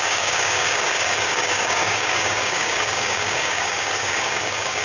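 Steady sizzling hiss of chopped onion, tomatoes and green chillies cooking in a hot kadhai over a low gas flame, with one small click at the start.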